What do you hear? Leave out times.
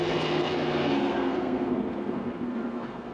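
Cars racing on an ice drag strip on a frozen lake, their engines running hard.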